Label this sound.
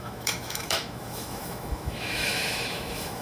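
alligator clips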